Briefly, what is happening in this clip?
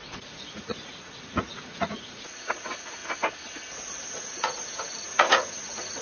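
Scattered light clicks and metal knocks of hand tools and the fan shroud being fitted onto a small air-cooled diesel engine.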